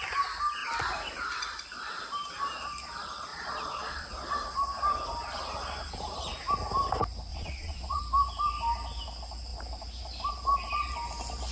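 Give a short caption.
Wild birds calling.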